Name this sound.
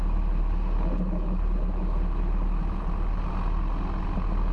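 aircraft engine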